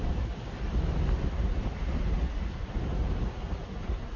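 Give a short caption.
Dodge Dart driving at road speed: steady wind buffeting on the microphone over rumbling tyre and road noise from its Kumho Ecsta PS31 summer tires.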